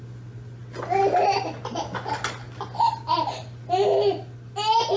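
A baby laughing in repeated high-pitched bursts, starting about a second in.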